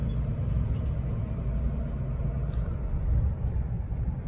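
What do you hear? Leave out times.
Steady low rumble of engine and road noise heard inside the cabin of a moving vehicle.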